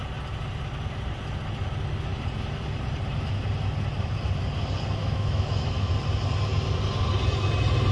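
Union Pacific diesel locomotives approaching, their deep engine rumble growing steadily louder.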